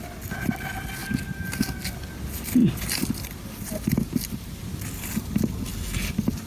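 Scattered light taps and scrapes from potting soil being poked and loosened in a terracotta pot, with one louder tap about three seconds in.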